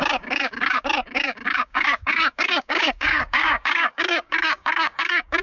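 Northern gannets calling: a rapid, steady run of harsh, grating calls, about four a second.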